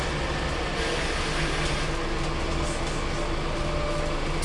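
Scania L94UB city bus heard from inside the cabin: a steady engine and road drone with faint light rattles from the interior fittings. A short high hiss about four and a half seconds in.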